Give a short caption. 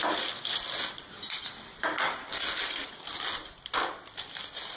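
Clear plastic packaging bags crinkling and rustling as a hand blender and its parts are unwrapped.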